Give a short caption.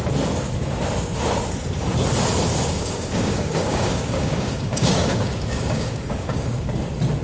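Freight cars of a long train rolling past close by: a steady loud rumble of steel wheels on rail with scattered clicks and knocks.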